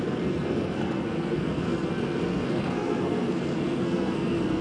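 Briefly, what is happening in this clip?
Boeing 737-800's jet engines at takeoff power, heard inside the cabin over the wing as the airliner accelerates down the runway.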